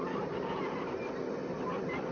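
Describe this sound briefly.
G scale covered hopper cars rolling past on garden railway track: a steady rolling noise from the wheels, with thin wavering squeals coming and going.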